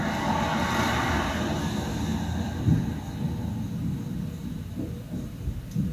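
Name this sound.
room tone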